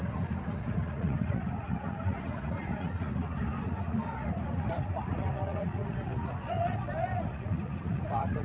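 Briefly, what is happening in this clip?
Steady low drone of a boat's engine running throughout.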